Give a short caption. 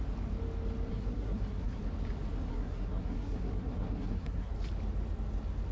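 A boat's engine running steadily while under way: a constant low rumble with a faint steady hum over it.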